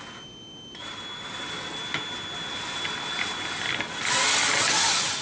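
Cordless-drill motor driving a Woodward bead roller's rollers: a steady high whine that dips in pitch for about the first second, then holds steady. Near the end comes a louder noisy stretch of about a second and a half.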